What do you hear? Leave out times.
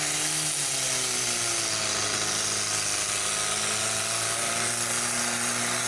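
Compact diesel pulling tractor's engine running hard under load as it drags a weight-transfer sled down the track.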